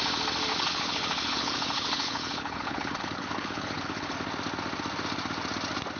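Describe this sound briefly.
Engine-driven homemade circular saw bench running steadily while its blade rips Medang timber.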